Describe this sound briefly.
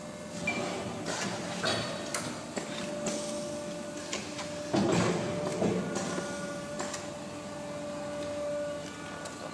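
Injection molding machine running.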